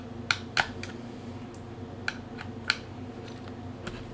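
A few sharp, irregular clicks and taps of a Phillips screwdriver working a tension screw on a CYTAC polymer double magazine pouch, and the hard plastic knocking in the hands, as the screw is tightened to narrow the magazine slots. A low steady hum runs underneath.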